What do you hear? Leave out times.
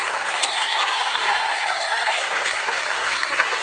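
Theatre audience applauding steadily, with several long, high whooping cheers over the clapping.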